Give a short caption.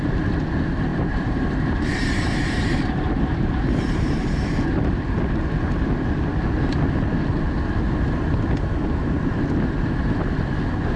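Steady wind rush and road noise from a racing bicycle at speed, heavy on a bike-mounted camera's microphone.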